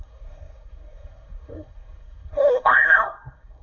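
A person gives one short, high-pitched cry a little over two and a half seconds in, rising sharply in pitch and then falling. Under it is a low rumble with small clicks from the phone being handled.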